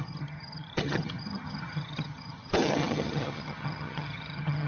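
A 1.75-inch consumer canister firework shell fired from its mortar tube: the lift charge goes off with a sharp bang about a second in, and the shell bursts overhead with a louder bang and a ringing tail almost two seconds later.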